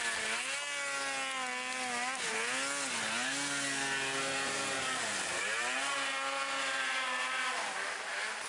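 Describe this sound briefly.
Snowmobile engine revving, its pitch dropping and climbing again and again as the throttle is worked, with steadier stretches held at high revs.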